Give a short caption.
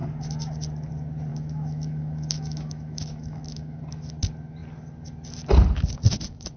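Peugeot 405 sedan idling with a steady low hum.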